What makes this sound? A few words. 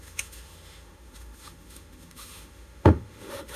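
pulley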